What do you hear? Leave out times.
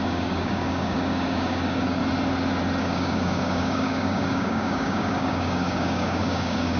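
Hyundai crawler excavator's diesel engine running steadily under load, heard close up, while the boom and bucket dig into a soil bank. It is a constant low hum with a slightly wavering mid-pitched tone.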